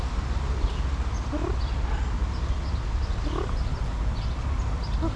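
Tuxedo cat giving three short rising calls about two seconds apart, over a steady low rumble.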